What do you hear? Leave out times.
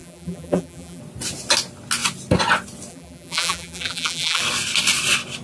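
Soft knocks of a silicone spatula against a stainless steel mixing bowl of batter.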